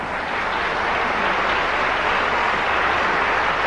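Audience applauding: a steady, even clatter of many hands clapping.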